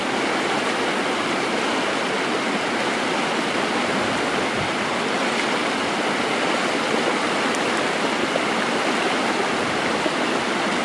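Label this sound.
stream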